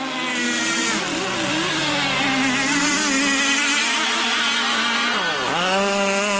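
Small gasoline two-stroke engine of an RC powerboat running at high revs, its pitch wavering. About five and a half seconds in, the revs drop sharply and climb straight back up, a quick throttle lift and reopen.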